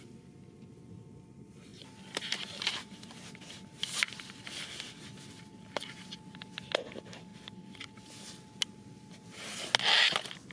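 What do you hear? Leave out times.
Steady low rumble inside a passenger train carriage, with scattered small clicks, scrapes and rustles of things being handled.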